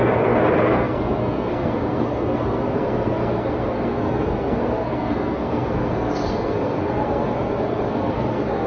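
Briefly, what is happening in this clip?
Train noise in an underground railway station.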